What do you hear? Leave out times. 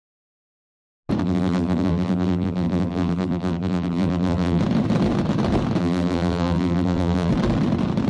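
Fireworks display's final barrage: a dense, continuous rumble of firework bursts and crackles packed so tightly that they merge, very loud on the microphone.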